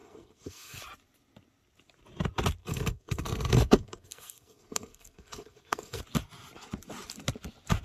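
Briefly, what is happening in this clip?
A battered, taped-up cardboard box being handled and opened: irregular bursts of scraping, tearing packing tape and crunching cardboard, with short quiet gaps between.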